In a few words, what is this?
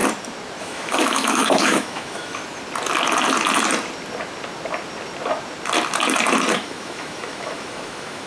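mouth slurping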